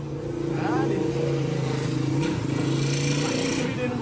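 A road vehicle's engine running steadily on the street, with a rushing noise that swells in the second half as it passes close; voices underneath.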